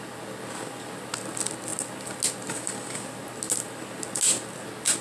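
Small plastic clicks and scrapes of a bath bomb mold as its two halves, packed with crumbly bath bomb mix, are pressed and twisted together. The clicks come irregularly from about a second in, with the sharpest one about three-quarters of the way through.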